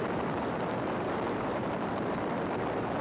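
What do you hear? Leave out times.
Walter Minor inverted inline six-cylinder aero engine of a Zlin Z-326 Trener Master running steadily in cruise, with its propeller, heard through heavy wind noise on the microphone.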